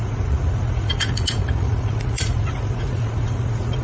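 A few small sharp clicks as a metal part is handled and fitted by hand at a Brembo four-piston brake caliper, the two loudest about a second apart near the middle, over a steady low hum.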